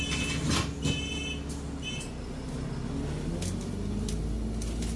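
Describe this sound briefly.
Alexander Dennis Enviro400 diesel double-decker heard from inside the lower deck.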